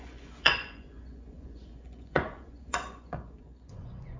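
Four sharp clinks and knocks of breakfast dishes, ceramic bowls and a glass milk bottle, being set and shifted on a wooden serving tray; the first is the loudest. Near the end the sound cuts to a steady low background hum.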